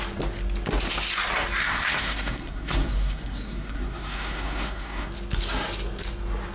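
Thin card being cut with a craft knife and handled on a cutting mat: faint scraping and paper rustling, with a couple of sharp clicks.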